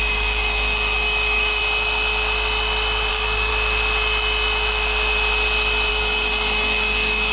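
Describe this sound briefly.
TORQ dual-action orbital polisher running a compounding pad over oxidized boat gelcoat, cutting a test spot with heavy-cut compound.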